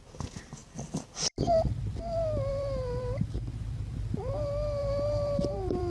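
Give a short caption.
A pug whining: three long, high, wavering whimpers with a couple of shorter ones between, after a quiet start with a few faint clicks.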